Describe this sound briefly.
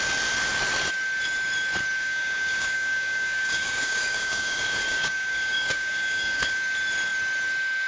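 Dremel rotary tool cutting a dado in a wooden board: a steady high motor whine, with rough cutting noise coming and going as the bit is pushed through the wood.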